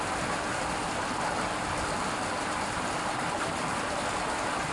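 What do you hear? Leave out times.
Small garden fountain's water splashing and trickling steadily into its basin, a close, even patter like light rain, with a faint steady hum underneath.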